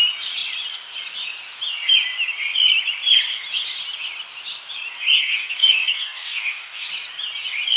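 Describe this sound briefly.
Birds singing: many short chirps and calls, one after another and overlapping.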